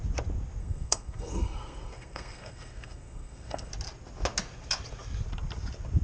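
Handling noise from a capacitor's mounting strap being wrapped and fitted by hand: scattered sharp clicks and short scrapes, with a cluster of clicks near the end. A low rumble of wind on the microphone swells at the start and again later on.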